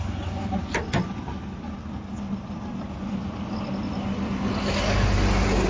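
Road vehicle on the move: steady low engine and road hum, with two sharp clicks about a second in and the noise swelling near the end.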